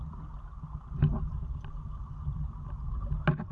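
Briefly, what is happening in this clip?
Water sloshing and gurgling close to the microphone over a steady low rumble.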